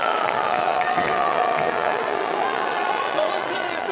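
Arena crowd in a large hall, many voices shouting and calling at once during a kickboxing bout, with steady loudness throughout.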